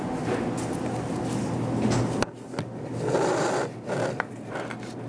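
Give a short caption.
Scraping, rubbing and clicking of a handheld camera being moved and handled, over a steady low hum of room tone.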